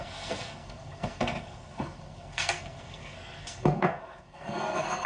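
Kitchen bowls and a whisk knocking lightly on a countertop as they are moved. About four seconds in come two sharp, louder knocks close together as a glass mixing bowl is set down on the counter.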